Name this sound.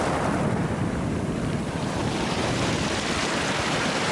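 ocean waves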